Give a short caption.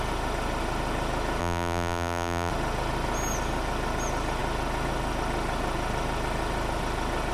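A vehicle engine idling steadily, a constant low hum with no change in speed.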